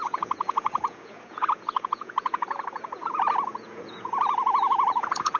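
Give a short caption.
Cattle mooing.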